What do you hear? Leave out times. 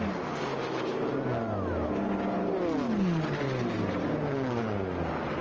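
Several Unlimited-class piston-engined racing planes passing low and fast one after another. Each engine note drops in pitch as the plane goes by, and the passes overlap throughout.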